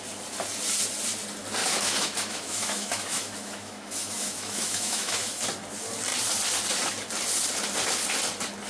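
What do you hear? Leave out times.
Thin plastic bag rustling and crinkling as goods are handled and packed into it by hand, in irregular bursts, over a steady low hum.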